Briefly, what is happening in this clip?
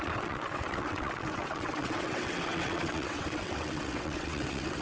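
Engine of a 250cc Lida ATV running as it is ridden, heard from the seat.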